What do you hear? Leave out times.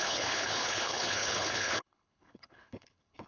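Milling machine running with an end mill cutting into an aluminium block: a steady motor hum under continuous cutting noise.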